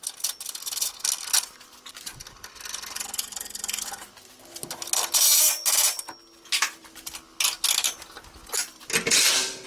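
Socket ratchets tightening suspension bolts: irregular clicking of a hand ratchet, and a cordless ratchet running in two short bursts, about halfway through and again near the end.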